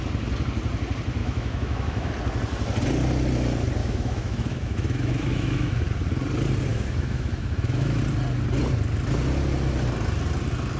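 Quad bike (ATV) engine running as it is ridden along a muddy trail and through puddles, its hum swelling and easing with the throttle.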